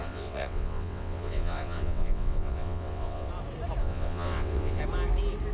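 Voices talking over a steady low rumble.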